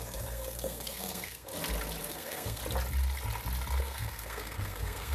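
Kitchen tap running into a stainless-steel sink and pot, a steady rush of water with a brief break about one and a half seconds in.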